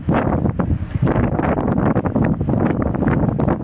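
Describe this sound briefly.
Wind buffeting the camera microphone: a loud, gusting rumble that dips briefly now and then.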